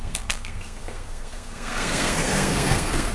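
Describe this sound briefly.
A vertical sliding chalkboard panel being moved along its track.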